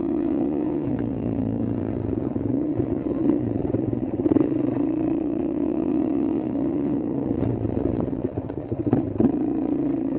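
A vehicle engine running steadily, its pitch dropping and rising twice. A few short clattering knocks come through, the loudest about halfway and near the end.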